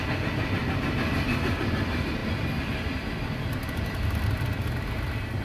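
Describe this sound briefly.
Freight train of double-stack container well cars rolling past.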